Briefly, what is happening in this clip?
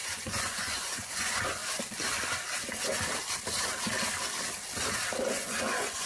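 A hand in a thin plastic glove mixing raw chicken wings with dry spices in a bowl: a run of irregular, uneven handling sounds of the wet meat being turned and pressed, with the glove rustling.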